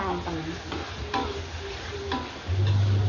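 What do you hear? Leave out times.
Metal spatula stirring and scraping a thick spiced chili-paste mixture with potatoes and meatballs in a steel wok, with irregular scrapes and knocks of metal on metal over a frying sizzle.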